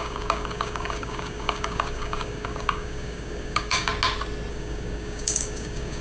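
Light plastic clicks and taps from handling a plastic pouring pitcher over clear plastic soap mold trays: a few faint ticks, a quick run of three sharper clicks a little past halfway, and one more near the end.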